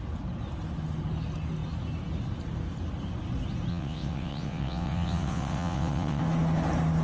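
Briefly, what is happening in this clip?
Outdoor background with a car driving past on the street.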